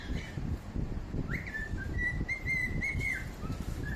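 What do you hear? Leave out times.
A bird chirping: runs of short, clear whistled notes, each starting with a quick upward slide, repeated in three bursts.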